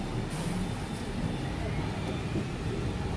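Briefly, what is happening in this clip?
Hong Kong double-decker electric tram running along its rails, heard on board: a steady rumble that grows gradually louder over the stretch.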